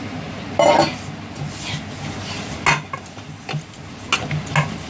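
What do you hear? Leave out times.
Hands mixing flour and water into dough in a metal bowl: a soft rubbing with several sharp clinks against the bowl.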